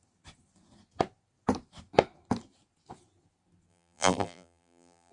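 A knife cutting a tomato in half on a ceramic dinner plate: a series of sharp taps and clicks as the blade goes through and meets the plate, with a louder clatter about four seconds in.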